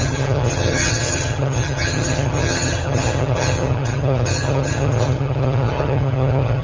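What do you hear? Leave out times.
Electric piston ring gap grinder.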